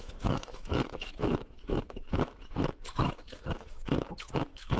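Mouthful of ice being chewed: crisp crunching and crackling at about three crunches a second.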